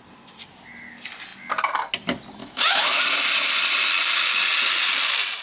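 A few light plastic clicks, then a power drill-driver with a screwdriver bit spins up and runs steadily for about three seconds before stopping suddenly, backing a door-panel screw out.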